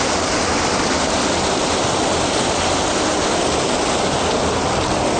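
Fast-flowing mountain stream rushing and splashing over boulders: a steady, unbroken rush of white water.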